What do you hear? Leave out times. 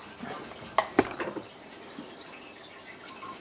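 Cast-iron bench vise being opened and a 3D-printed plastic part lifted out of its jaws: a few sharp clicks and knocks of metal and plastic.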